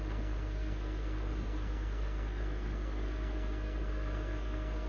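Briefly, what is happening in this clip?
Automatic kale harvester running: a steady mechanical drone with a strong low hum and several constant tones from its drum and conveyors as they feed cut kale leaves into the hopper.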